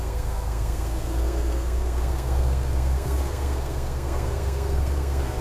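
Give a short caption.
Bedford RLHZ Green Goddess fire engine's straight-six petrol engine heard from inside the cab, pulling away and working up through the gears.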